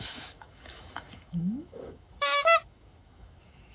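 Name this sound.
dog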